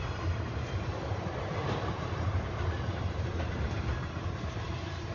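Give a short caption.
Container freight wagons rolling past on the rails in a steady rumble, with occasional clicks and knocks from the wheels on the track.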